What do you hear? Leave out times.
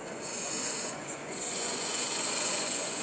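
Turning tool cutting a spinning wooden blank on a wood lathe.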